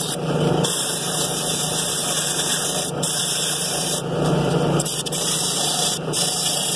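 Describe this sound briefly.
Drill press running a flex-pad sanding disc with a steady motor hum, as the outside of a cherry bowl is pressed against it to sand the stacked rings level with coarse 60-grit paper.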